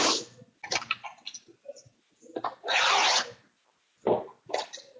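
Handling of trading cards and their cardboard hobby box: a short rasping rub just after the start, light rustles, a longer rasp about three seconds in, and a sharp click a little after four seconds.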